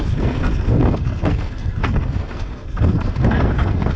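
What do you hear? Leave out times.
Downhill mountain bike bouncing fast over rock: a continuous clatter of tyres striking stone and the bike's frame and parts rattling, with many sharp knocks. Heavy wind buffets the rider's camera microphone throughout.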